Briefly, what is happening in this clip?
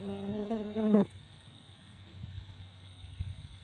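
Steady drone of insects.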